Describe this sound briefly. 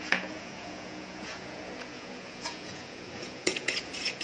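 Metal spoon stirring a liquid marinade in a stainless steel bowl.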